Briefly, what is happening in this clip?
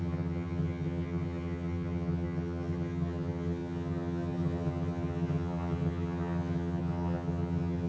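Harley-Davidson Ultra Classic Limited's V-twin engine running at a steady cruise, with road and wind noise.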